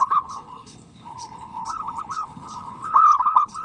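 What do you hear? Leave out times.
Zebra dove (perkutut) singing.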